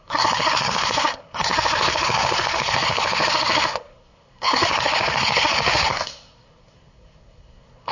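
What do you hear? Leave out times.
Airsoft rifle firing full-auto bursts: five bursts in quick succession.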